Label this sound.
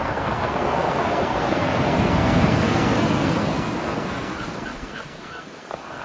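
ocean waves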